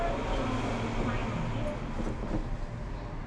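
Steady low rumble inside a passenger elevator as people step into the car, with faint voices.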